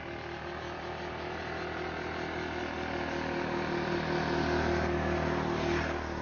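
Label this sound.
vehicle engine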